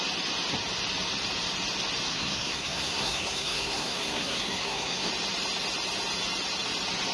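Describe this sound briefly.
Large band sawmill running, its blade cutting through trembesi (rain tree) timber with a steady, loud hiss of sawing.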